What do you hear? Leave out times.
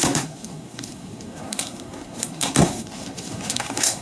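Box cutter slitting the packing tape on a cardboard box: tape tearing and cardboard scraping and rustling, broken by several sharp clicks and knocks.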